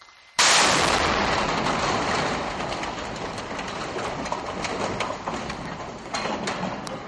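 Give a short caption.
Explosive demolition of a highway bridge.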